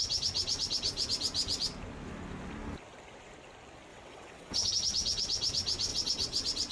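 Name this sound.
songbird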